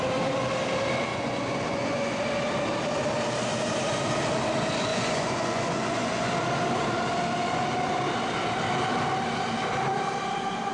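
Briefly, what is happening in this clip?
N700 series Shinkansen pulling away and accelerating, its traction motors giving a whine that rises steadily in pitch over the rolling noise of the wheels.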